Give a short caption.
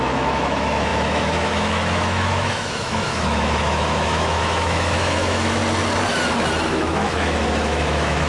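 Heavy diesel trucks driving past in a slow convoy, their engines running loud and deep, the engine note shifting up and down in pitch.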